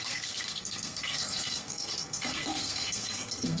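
Hot cooking oil in a kadhai sizzling and crackling steadily around frying green chillies and curry leaves. The gas is off and the oil is frying on its own stored heat.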